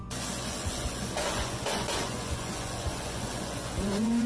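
A woman's drawn-out "mmm" of enjoyment as she tastes a bite of pork adobo, rising a little then falling, about three and a half seconds in. Before it a steady hiss runs underneath, with a few short clicks around the middle.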